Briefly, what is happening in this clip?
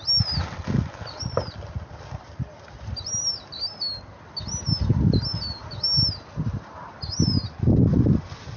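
Young herring gulls giving repeated thin, high-pitched begging whistles, each a short call that rises and falls in pitch, about a dozen in all, while being fed popcorn.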